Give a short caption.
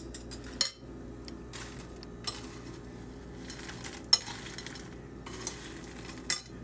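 Metal spoon clinking and scraping against ceramic cereal bowls while stirring cereal in milk.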